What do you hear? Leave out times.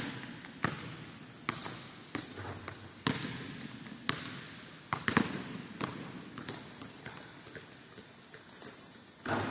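Basketballs bouncing repeatedly on a gym floor, each thud echoing around the large hall.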